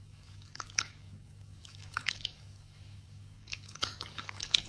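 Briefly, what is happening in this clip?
Hands rubbing and patting together right at a binaural microphone's ear shells, giving crisp crackling and rustling skin sounds in clusters, over a faint steady low hum.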